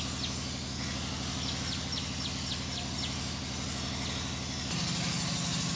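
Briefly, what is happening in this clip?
Steady low engine hum.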